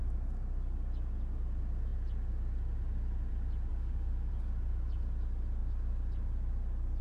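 Steady low idle of a 2012 Mitsubishi Montero Sport's diesel engine, heard from inside the cabin, with a few faint high chirps over it.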